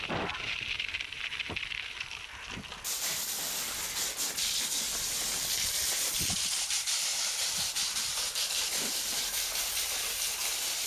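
Mountain bike rolling over gravel with wind on the microphone and a few knocks. About two and a half seconds in, a steady hiss of a hose spraying water starts and holds, washing the mud off the bikes.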